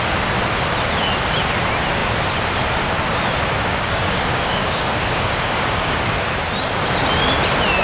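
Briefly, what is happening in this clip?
A steady rushing outdoor background noise with an unbroken chorus of very high, thin twittering calls above it, fitting a flock of long-tailed tits with newly fledged young, plus a few short bird notes lower down.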